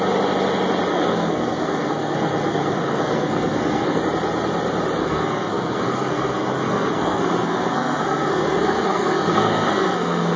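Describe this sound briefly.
Mercruiser 888's Ford 5.0 V8, newly converted to EEC-IV fuel injection, idling on its first run, with a few short blips of throttle worked by hand, the revs rising and dropping back each time.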